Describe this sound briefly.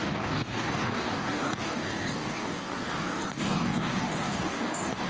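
Aerial fireworks going off, with sharp bangs and cracks at irregular intervals over a steady background murmur of a crowd.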